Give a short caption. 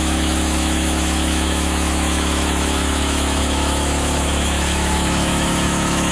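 Small gasoline engine on a homemade portable band sawmill running steadily.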